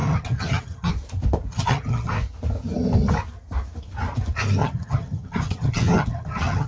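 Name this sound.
dog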